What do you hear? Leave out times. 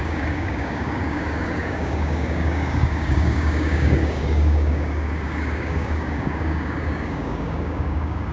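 Rumble of an electric train running on the line.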